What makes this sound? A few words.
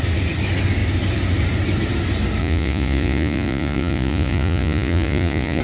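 passenger train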